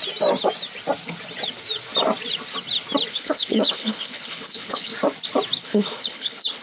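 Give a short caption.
A hen clucking among newly hatched chicks, which peep constantly: many quick high cheeps that fall in pitch, over short low clucks.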